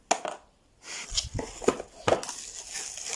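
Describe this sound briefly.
Thin paper crinkling and tearing as it is peeled off a glued board, with irregular crackles and the rustle of hands rubbing over the paper surface.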